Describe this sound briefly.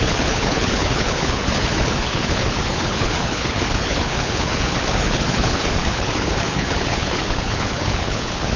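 52-inch Lasko ceiling fan running steadily: an even rushing noise that holds the same level throughout.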